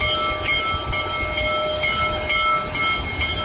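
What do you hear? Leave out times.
Union Pacific Big Boy No. 4014, a 4-8-8-4 articulated steam locomotive, approaching in the distance, heard through irregular low rumbling.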